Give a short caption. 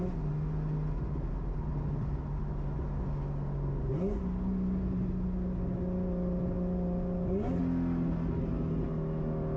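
1.5JZ-swapped turbocharged inline-six in a BMW E46 M3, heard from inside the cabin.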